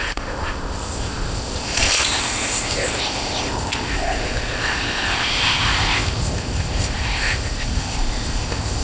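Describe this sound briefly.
Wind rumbling on the microphone, with fishing rod and reel handling noise.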